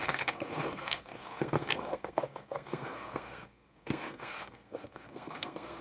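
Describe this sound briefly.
Hands rubbing and smoothing glued-down paper flat on a ring binder's cover.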